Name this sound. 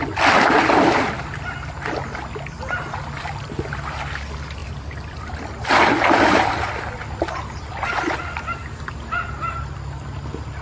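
water splash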